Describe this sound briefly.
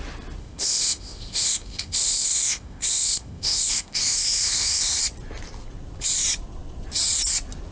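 Aerosol spray paint can hissing in many short bursts.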